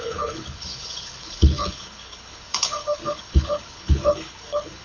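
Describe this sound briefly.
Scattered computer mouse and keyboard clicks, irregular, with a few dull low thumps in between.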